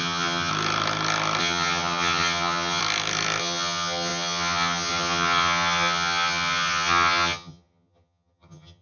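Cordless impact driver with a socket driving a lag bolt through a wooden bracket into a wooden post, hammering steadily and stopping abruptly about seven seconds in once the bolt is down.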